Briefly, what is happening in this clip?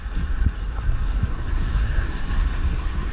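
Wind buffeting the microphone in gusts, over the steady distant drone of a White 100 tractor engine pulling a cultimulcher.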